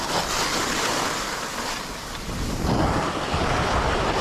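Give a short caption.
Skis scraping and hissing over hard-packed, chattery piste snow in a fast descent.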